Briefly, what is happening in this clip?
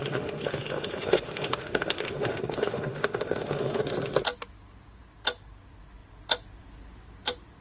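AuCuTee white noise machine playing its built-in sounds through its speaker, changing from one to the next: first a crackly noise full of small clicks.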